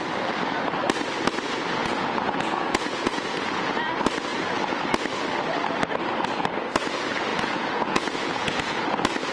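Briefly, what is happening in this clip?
Fireworks going off.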